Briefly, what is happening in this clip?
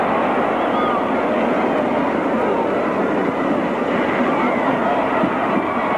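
Wrestling arena crowd: many voices shouting and calling out at once in a steady din, heard on an old, thin-sounding film soundtrack.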